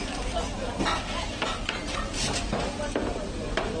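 Busy restaurant kitchen line during service: a steady wash of noise with sizzling from the cooking, and scattered clinks and knocks of utensils against metal pans.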